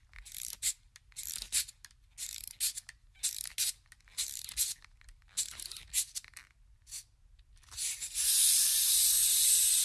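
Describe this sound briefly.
Wind-up toy.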